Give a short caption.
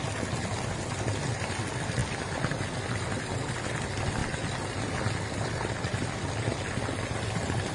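Jet of water from a pipe falling and splashing steadily into a pond, a constant pouring rush with no breaks.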